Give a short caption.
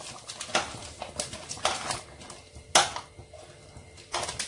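Foil soup-mix sachet crinkling and being shaken and tapped as tamarind powder is poured into a pot of soup.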